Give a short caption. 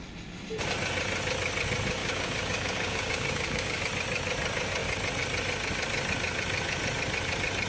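2.2-litre diesel engine idling with a steady, rapid knock, heard up close in the engine bay.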